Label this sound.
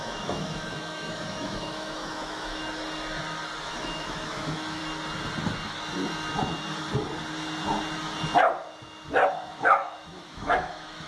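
vacuum cleaner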